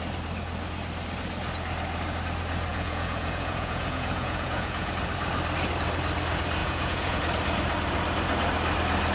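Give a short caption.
Single-drum road roller's diesel engine running steadily with a deep drone.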